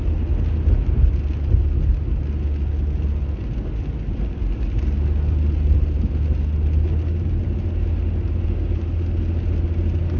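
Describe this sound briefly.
Car driving on a wet road, heard from inside the cabin: a steady low drone of engine and tyres, its hum shifting a few times as the speed changes.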